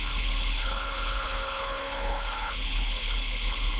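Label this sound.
race car engine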